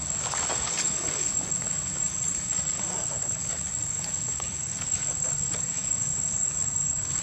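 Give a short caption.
Steady, high-pitched drone of insects, with a few faint scratches and clicks from monkeys picking through dirt and dry leaves.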